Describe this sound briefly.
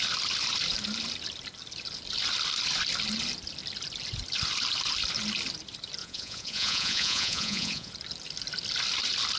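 Spring water trickling from a spout into a small stone pool.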